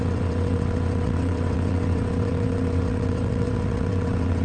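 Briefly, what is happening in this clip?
Lamborghini Huracan LP610's V10 engine, breathing through an Fi valvetronic catback exhaust with quad tips, starting with a loud flare that settles into a steady idle.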